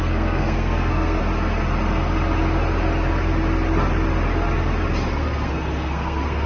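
Diesel engine of a crane truck running steadily with a low hum, powering the truck-mounted crane as it hoists a load. The engine note shifts a little about five seconds in.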